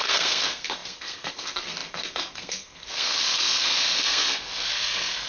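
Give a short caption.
Polystyrene foam box being slid out of its cardboard box, foam and cardboard rubbing and scraping in several bursts.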